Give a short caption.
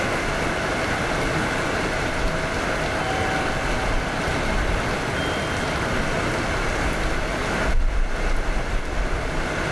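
Hanshin 5500 series electric train heard from the front cab.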